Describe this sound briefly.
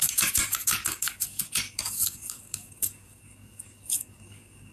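Powdery freezer frost crunched and chewed in the mouth.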